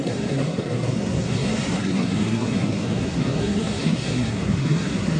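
Several small two-stroke moped and motorcycle engines running together at once, a steady mixed engine drone.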